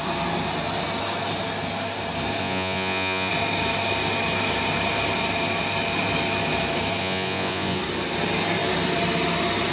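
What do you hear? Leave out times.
Small electric flat-die feed pellet mill running steadily while it presses feed into pellets, a constant motor hum with pellets trickling out of the chute into a metal bucket.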